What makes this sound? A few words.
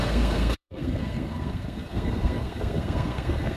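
forklift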